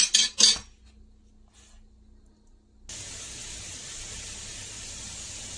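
Chopped onion frying in oil in a paella pan, being sweated until translucent: a steady sizzling hiss that starts abruptly about three seconds in. A couple of sharp clicks come in the first second.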